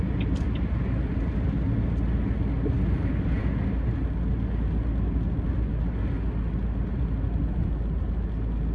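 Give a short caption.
Truck driving at steady cruising speed: continuous engine drone and road noise with a strong, even low hum.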